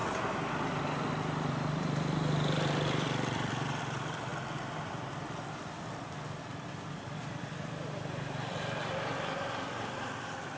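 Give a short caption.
Motor vehicle engine passing by.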